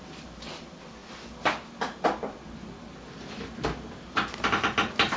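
Scattered light knocks and clicks of things being handled in a kitchen, with a quick run of clicks near the end.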